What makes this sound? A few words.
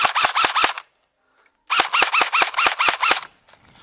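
airsoft gun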